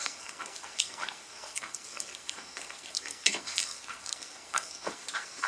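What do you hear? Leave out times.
Close-up eating sounds: chewing and lip smacking, with fingers working rice and chicken on metal plates, a steady run of short sharp clicks.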